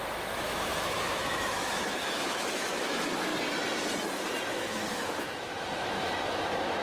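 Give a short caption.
DR1A diesel multiple unit passing close at speed.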